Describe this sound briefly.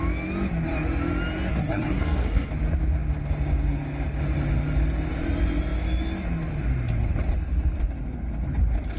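Lancia Delta Integrale Group A rally car's turbocharged four-cylinder engine, heard from inside the cabin, accelerating hard and shifting, its note repeatedly climbing and dropping with a rising whine as it pulls.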